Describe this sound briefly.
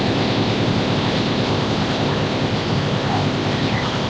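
Steady rush of running water, like a mountain stream or runoff pouring down nearby, at an even level throughout.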